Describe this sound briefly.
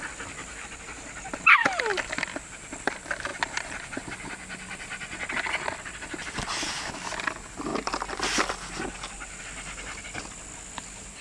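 American Akita and Samoyed puppies playing and panting.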